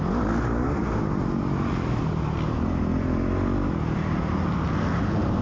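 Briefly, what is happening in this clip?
Honda CRF450R's single-cylinder four-stroke motocross engine, ridden hard. It revs up and falls back over and over as the rider accelerates and backs off around the track.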